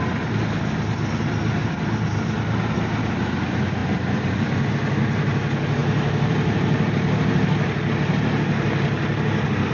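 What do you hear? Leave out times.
Sonalika DI 50 RX tractor's diesel engine running steadily as the tractor drives through a wet paddy field, heard close up from the driver's seat.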